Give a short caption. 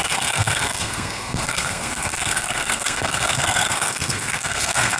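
Kittens playing with a plastic flower-base butterfly toy: a faint scratchy, mechanical rustle from the toy and their paws, broken by a few sharp knocks as the toy is struck and tipped over.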